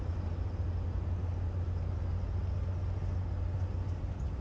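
Detroit Diesel Series 60 12.7-litre inline-six of a Freightliner Columbia truck pulling under acceleration, heard from inside the cab as a steady low drone with road and wind noise.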